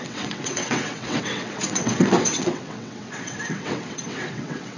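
Large black dog playing with a cat on a sofa: soft scuffling and light knocks on the cushions, with faint dog whimpers a few times. The sounds die down toward the end.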